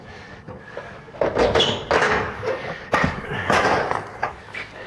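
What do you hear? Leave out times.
Steel standing seam roof panel scraping and clanking as a cotter pin puller is dragged along its edge to pry it over the hidden clip until it locks in place: an irregular run of sharp metal knocks and scrapes with short quiet gaps.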